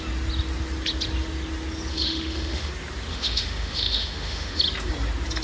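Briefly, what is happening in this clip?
Small birds chirping in short repeated calls over a steady low hum and rumble from the engine of a slowly passing canal cruiser.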